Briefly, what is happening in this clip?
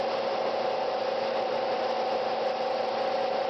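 Bank of small froth flotation cells running: the motors driving the impeller shafts and the aerated slurry make a steady, loud machine drone with a few fixed humming tones.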